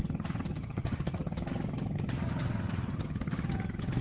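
Enduro motorcycle engine running with a rapid, even pulsing beat. Its pitch steps up a little about one and a half seconds in and again near the end as the revs rise.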